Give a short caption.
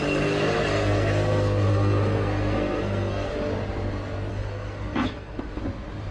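A motor vehicle passing on the street.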